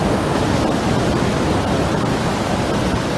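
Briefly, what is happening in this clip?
Fast-flowing floodwater of the overflowing Kyll river rushing past, a steady, full rush of water.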